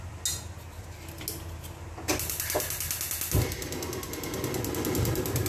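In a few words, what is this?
bottle cap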